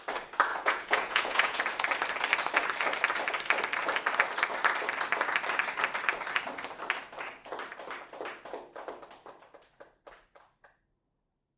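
Audience applauding: dense clapping starts abruptly, thins out from about seven seconds in, and ends with a few scattered claps near the end.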